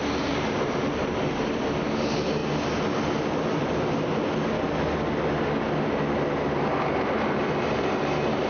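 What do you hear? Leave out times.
Lockheed Martin HC-130J Combat King II's four Rolls-Royce AE 2100D3 turboprops running at taxi power as the aircraft taxis: a steady propeller drone with a thin, high turbine whine.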